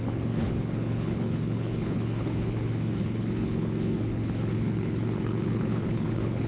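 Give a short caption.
Motorcycle engine running at a steady cruising speed, with wind and road noise over it.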